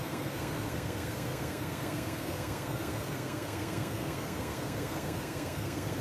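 Mountain creek rushing steadily over boulders and down a small cascade.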